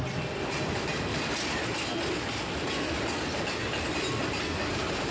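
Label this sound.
train wheels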